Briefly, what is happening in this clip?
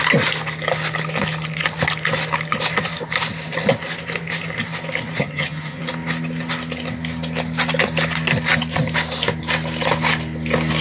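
Dog eating from a plastic tub, with wet chewing, smacking and licking in quick, irregular clicks, over a steady low hum.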